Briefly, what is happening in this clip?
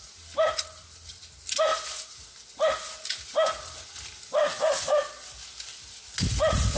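A dog barking persistently: about ten short single barks at uneven intervals, some in quick runs of two or three.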